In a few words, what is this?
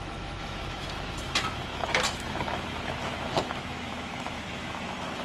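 car engine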